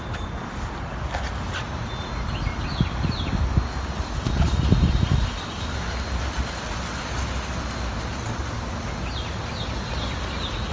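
Footsteps on grass and the rumble of a hand-held phone being carried outdoors, louder around the middle.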